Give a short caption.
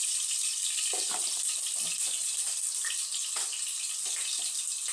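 Steady hiss from a lit gas stove burner under a saucepan, with a few faint ticks and clicks scattered through it.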